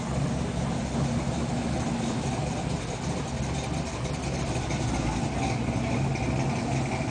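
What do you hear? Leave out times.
Engines of classic cars rumbling at low speed as they roll past one after another, a steady low exhaust note.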